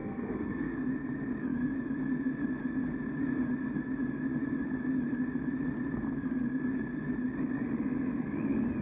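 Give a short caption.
Triumph Tiger 800XC motorcycle's inline three-cylinder engine running steadily as the bike rides along a rutted dirt track.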